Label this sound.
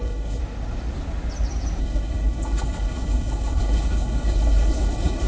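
train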